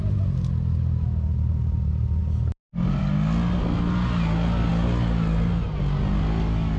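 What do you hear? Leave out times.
Side-by-side UTV engines: the first revs up and settles back while crawling down a rock face.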